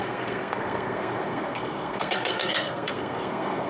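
Wire whisk stirring dry flour blend in a metal bowl, with a quick run of about half a dozen light clinks of the tines against the bowl about two seconds in, over a faint steady hiss.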